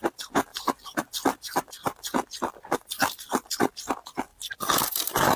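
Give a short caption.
Freezer frost crunching as it is bitten and chewed close to the microphone: a quick, steady run of crisp crunches.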